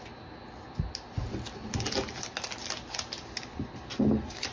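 Scattered light clicks, taps and crinkles of trading-card booster packs and cards being handled, with a brief low hum about four seconds in.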